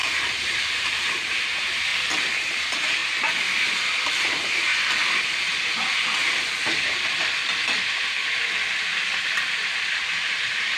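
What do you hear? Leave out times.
Chopped cucumber, green beans and potato sizzling in hot oil in a steel kadhai while a steel spatula stirs them, scraping and clinking against the pan.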